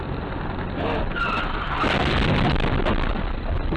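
Car swerving off the road: a brief tyre squeal about a second in, then about a second and a half of loud, rough rushing noise with scattered sharp knocks as it runs onto the verge.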